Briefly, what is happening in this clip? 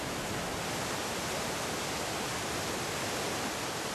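Heavy whitewater rapid churning over and around boulders: a steady roar of rushing water.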